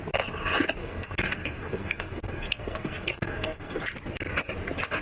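Close-up eating sounds of a person eating rice and curry by hand: fingers mixing rice on the plate and chewing, with many small irregular clicks and smacks.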